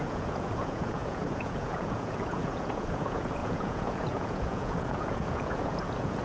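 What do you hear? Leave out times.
Shower head spraying water onto a shower tray: a steady rush of falling water with a low rumble underneath.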